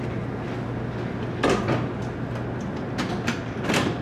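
Door with a keypad lever lock being opened: a sharp latch click about one and a half seconds in, then a few lighter knocks as the door swings and is walked through, over a steady low hum.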